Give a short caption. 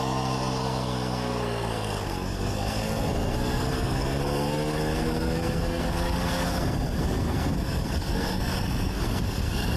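MBK 51 moped's small two-stroke engine running under way, mixed with wind rush on the microphone.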